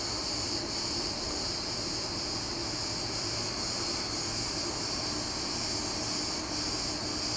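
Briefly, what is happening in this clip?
Cicadas calling as a steady high, shrill chorus, with a faint low hum beneath.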